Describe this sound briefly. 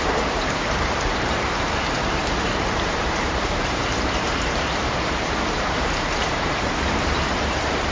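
Steady rain falling and splashing on surfaces, an even hiss with no distinct drops standing out.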